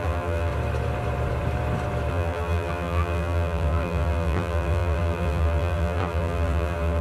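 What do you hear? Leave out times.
Wood-Mizer portable band sawmill running.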